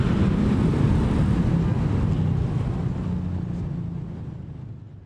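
Road traffic, cars and motorcycles driving past, as a steady low rumble with engine hum that fades out near the end.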